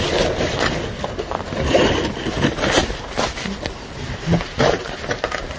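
Footsteps and light knocks from a person stepping into a wooden smokehouse, irregular, roughly one a second.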